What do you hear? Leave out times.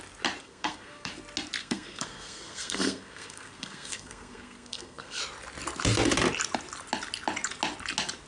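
Close-up eating sounds: chewing and biting into a large chicken momo and noodles.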